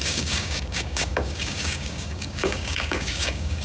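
Small metal parts being handled: a few sharp clicks and clinks, the two loudest close together near the end, as brake caliper pins are wiped clean of old grease, over a steady low hum.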